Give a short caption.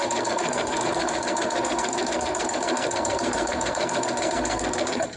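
Brother XR1355 computerized sewing machine stitching at speed with rapid even needle strokes, sewing its overlock stitch as a test run after repair of a burn-out from being plugged into 220 V.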